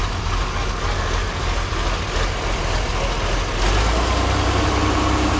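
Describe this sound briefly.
Engine running with a steady low rumble.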